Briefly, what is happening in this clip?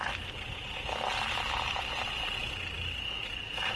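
Handheld milk frother whirring in a saucepan of warm almond milk, frothing it, with a steady high-pitched whine.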